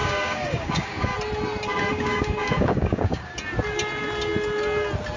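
Passing cars sounding their horns in several long blasts, each about a second or more, with people shouting and cheering in between.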